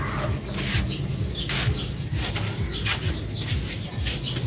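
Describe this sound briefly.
Birds chirping in the background.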